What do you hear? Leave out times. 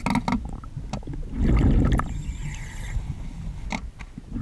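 A diver breathing through underwater breathing gear.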